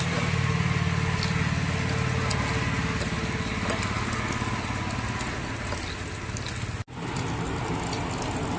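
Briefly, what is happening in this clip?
Hands mixing spice powder, flour and egg into a paste in a ceramic bowl: soft gritty rustling and squishing with a few light clicks.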